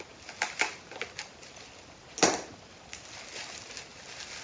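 Scissors cutting open the shiny bubble wrap around a potted plant, the plastic crinkling and crackling: a few sharp clicks about a second in, a louder crackle about halfway through, then softer crinkling.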